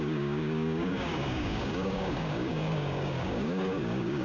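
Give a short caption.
Race quad's engine heard on board at full race pace, its pitch climbing and dropping back over and over as it revs up and comes off the throttle.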